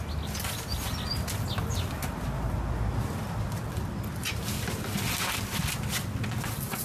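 Rustling and scuffing of someone clambering onto a pot beside a window and pushing against a shrub, with a sharp knock about five and a half seconds in.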